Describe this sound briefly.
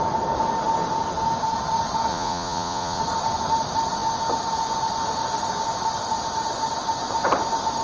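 High-pressure drain jetter running steadily with a high whine, jetting water through the hose to clear a blocked rainwater downpipe, with a few sharp knocks along the way.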